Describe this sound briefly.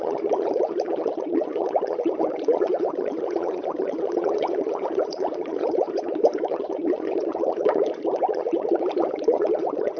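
Aquarium water bubbling steadily: a dense, continuous stream of air bubbles with no pauses or changes.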